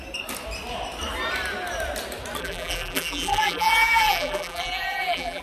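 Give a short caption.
Busy indoor sports hall during badminton play: scattered sharp racket-on-shuttlecock hits and shoe squeaks on the wooden court floor, with voices of players and spectators in the echoing hall.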